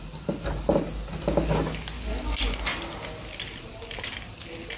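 Light clicks and knocks of hard model-car chassis parts being handled and moved on a cutting mat, with one sharper click about two and a half seconds in.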